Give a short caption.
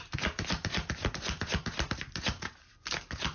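A tarot deck being shuffled by hand.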